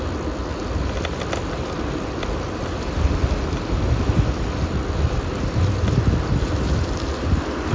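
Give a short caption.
Wind buffeting the microphone as a bicycle rides along a wet road, an uneven low rumble over the hiss of the tyres on wet tarmac, with a few faint clicks.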